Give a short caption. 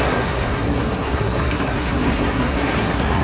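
ATV running at speed on a paved road, its engine mixed into a loud, steady rush of wind noise on the microphone.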